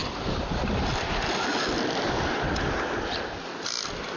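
Wind buffeting the microphone as a low, steady rumble over waves washing on rocks, with a few brief clicks.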